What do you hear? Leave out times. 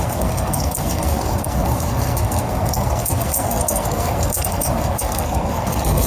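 A dog moving about on frosty grass: rustling and light crunching, with scattered sharp clicks and jingles, over a low steady rumble.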